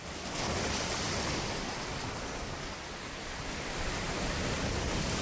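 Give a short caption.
Sea surf.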